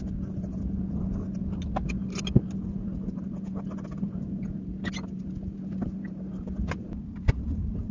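Short, scattered scratching strokes of drawing on paper, over a steady low hum, with a louder low bump near the end.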